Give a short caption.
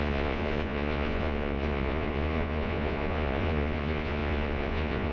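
Tokaido Shinkansen bullet train running at speed, heard from inside the passenger cabin: a continuous low rumble with a rushing hiss.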